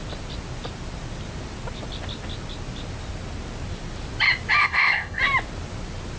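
Red junglefowl rooster giving a short, clipped crow of about four notes, about four and a half seconds in, the last note falling. A few soft clucks come before it.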